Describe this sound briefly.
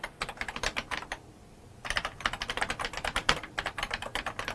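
Typing on a TRS-80 Model 4 keyboard: quick runs of key clicks.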